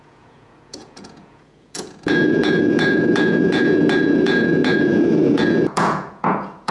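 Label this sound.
angle grinder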